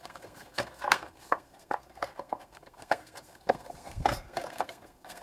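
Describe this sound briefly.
Handling noise from the plastic case of a Sony TFM-7350W portable radio being fitted back together: many irregular clicks and knocks.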